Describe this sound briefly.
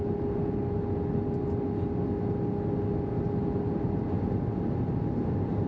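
Steady cabin drone of an Airbus A320 in flight, heard from a window seat by the wing: the jet engines' even hum with a deep rumble and airflow hiss, unchanging throughout.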